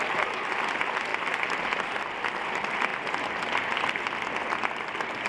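Concert audience applauding steadily: dense, even clapping.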